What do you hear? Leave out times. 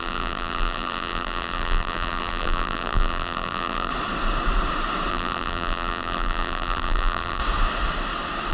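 Steady wash of ocean surf on a sandy beach, with wind buffeting the microphone in gusts.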